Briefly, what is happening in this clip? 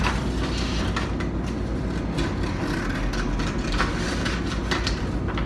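Scissors cutting through paper, with scattered irregular snips and paper rustling.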